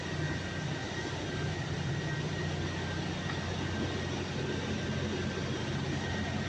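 Steady drone of running machinery: a low hum with a faint high whine over it, unchanging throughout.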